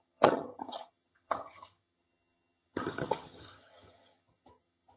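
Small cardboard box being opened and its contents taken out by hand: a few sharp knocks and scrapes in the first two seconds, then about a second and a half of packaging rustling around three seconds in, with a couple of faint clicks near the end.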